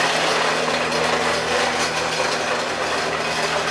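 Plastic toy push lawn mower rattling and clattering as it is rolled across a garage floor, over a steady low hum. The clatter eases near the end.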